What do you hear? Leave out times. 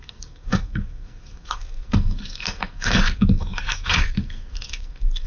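Hands kneading and squeezing clear slime mixed with purple eyeshadow and glitter: dense, irregular sticky clicks and pops.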